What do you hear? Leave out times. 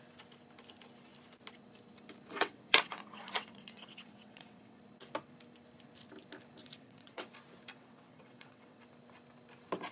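Brass lamp parts clinking and clattering as they are handled and set down on a workbench.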